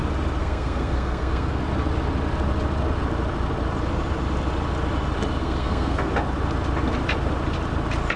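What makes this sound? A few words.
diesel engine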